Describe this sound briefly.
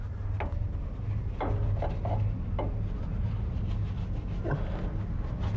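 Detailing brush scrubbing a truck's coil spring and suspension parts: faint rubbing of bristles, with scattered knocks and clicks where the brush meets the metal, over a steady low hum.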